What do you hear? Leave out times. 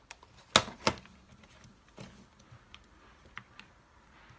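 Handling noises on a wooden workbench.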